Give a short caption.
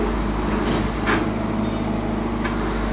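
A steady low motor hum under a wash of street noise.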